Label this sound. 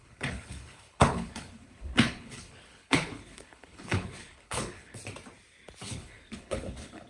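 footsteps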